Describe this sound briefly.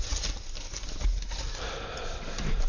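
A cardboard shipping box being opened and the small cardboard product boxes inside being handled and set down on a table: rustling and scraping with a few light knocks.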